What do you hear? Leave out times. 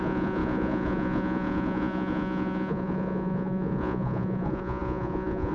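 Small single-cylinder four-stroke engine of a 110 cc quad running under way in third gear.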